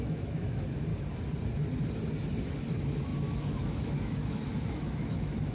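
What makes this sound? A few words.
tractor engine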